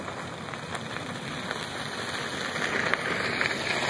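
Steady hiss of outdoor background noise with a few faint clicks. It grows a little louder and brighter about three seconds in.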